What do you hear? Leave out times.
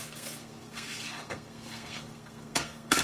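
Cookware and dishes clattering as they are handled, likely the cast-iron skillet holding the peach pie.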